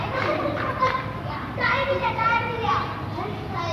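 Children's voices, high-pitched and indistinct, in two stretches of chatter and calling.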